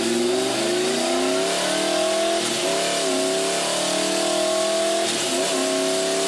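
Honda VFR750F Interceptor's liquid-cooled, gear-driven-cam V4, breathing through an aftermarket slip-on muffler, revving up under load on a chassis dyno. The pitch climbs steadily throughout, with two brief dips about two and a half and five and a half seconds in.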